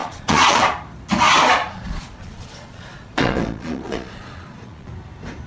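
Rasping, scraping strokes on wood: three quick strokes one after another, then a single stroke about three seconds in.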